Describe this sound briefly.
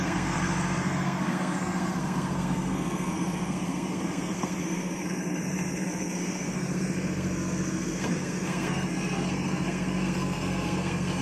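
JCB backhoe loader's diesel engine running steadily while its rear backhoe arm digs and lifts soil.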